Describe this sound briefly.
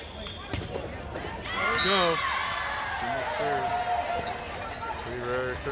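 Volleyball play: the ball struck and bouncing, with players' shouts and calls.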